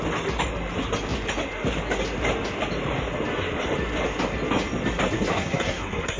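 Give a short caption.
A train passing at close range on the next track, heard from the open doorway of a moving train: a steady, loud rumble with rapid, irregular clattering of steel wheels over the rails.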